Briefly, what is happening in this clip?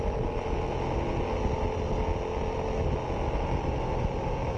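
KTM 1190 Adventure's V-twin engine, fitted with an aftermarket Wings exhaust, running at a steady cruise of about 100 km/h with wind noise over the microphone.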